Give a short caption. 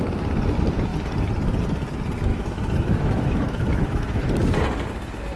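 Small fishing boat's diesel engine idling at the quay, a steady low rumble.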